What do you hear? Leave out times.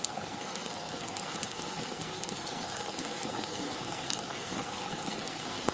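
Steady rain falling: an even hiss full of small drop ticks.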